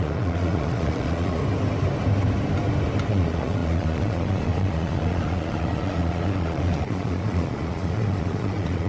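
Steady low hum of a cooker-hood extractor fan running above the stove.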